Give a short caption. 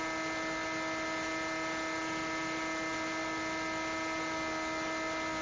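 Electric motor and propeller of a Skywalker FPV plane at steady cruise throttle: a constant droning tone with overtones over a steady hiss.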